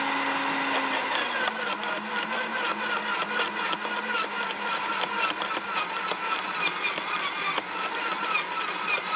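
Sun Joe electric wood chipper running, its motor note dropping about a second in as it slows under the load of a bundle of pruned branches. Rapid, constant crackling and snapping as the branches are chopped into mulch.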